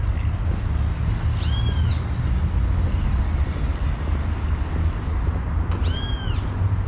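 An animal's cry, heard twice about four and a half seconds apart. Each cry is short and rises then falls in pitch, over a steady low rumble.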